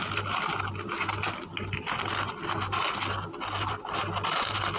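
Light rustling, crinkling and small clicks of hands handling soap-flower stems and the tissue paper packed into a small wicker basket.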